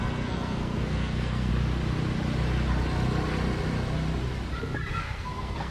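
A steady low engine hum. A few short high chirps come about four and a half seconds in, and a sharp click near the end.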